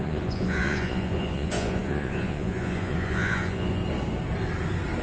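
A bird calling three times in short calls, over a steady low background rumble; a sharp click about two seconds in.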